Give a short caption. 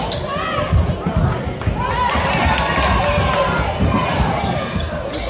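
A basketball bouncing on a hardwood gym floor during play, repeated thuds with the echo of a large gym, with voices calling out over it.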